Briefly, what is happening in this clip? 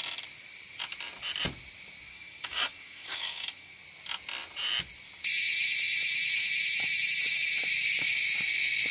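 Steady, high-pitched calling of insects with scattered light clicks and taps.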